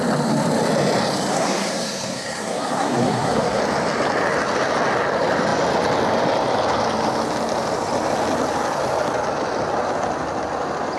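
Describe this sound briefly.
Model railway trains running along the track: a steady rolling rumble from the wheels on the rails that swells and fades as the trains pass, with a couple of sharp clicks over rail joints.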